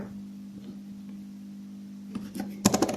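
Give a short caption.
Small plastic jars and their screw-on plastic lids clicking and knocking against a table as they are handled and closed.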